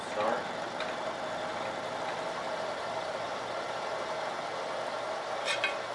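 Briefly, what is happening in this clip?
Vertical milling machine running at 660 RPM off a phase converter.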